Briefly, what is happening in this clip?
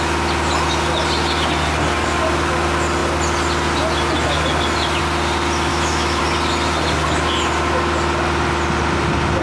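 Birds chirping in short, high-pitched calls scattered throughout, over a steady background hum.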